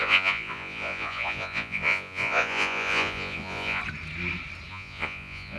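Muddy pool water sloshing and splashing lightly as a large quartz crystal is rinsed in it by hand, in small irregular splashes and trickles.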